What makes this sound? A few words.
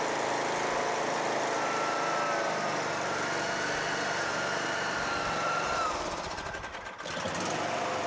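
lawn tractor engine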